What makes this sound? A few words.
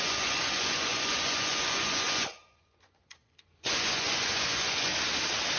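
air ratchet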